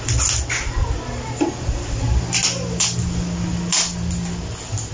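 Disposable diaper's plastic backing crinkling as it is fastened around the waist, with a few sharp crackles, the sharpest about four seconds in.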